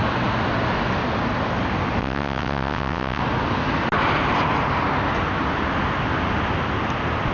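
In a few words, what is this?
traffic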